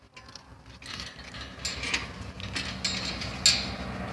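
Chain-link fence wire rattling and clicking in scattered sharp clinks as a hand reaches through it and rubs against it while petting a puppy.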